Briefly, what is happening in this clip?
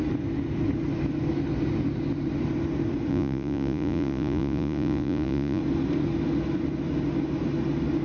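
Inside the cabin of a Boeing 737-800 taxiing: the steady drone of its CFM56-7B turbofan engines at taxi power, a constant low hum with no marked rise or fall.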